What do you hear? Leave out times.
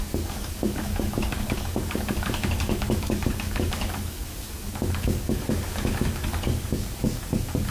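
Marker writing on a whiteboard: quick, irregular taps and short scratchy strokes over a low steady hum.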